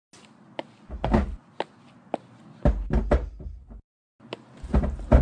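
Knocks and thuds in three short clusters, like a door being knocked on and banged.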